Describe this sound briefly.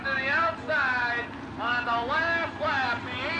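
Loud, excited voice calling out in bursts over a steady drone of dirt-track modified race car engines.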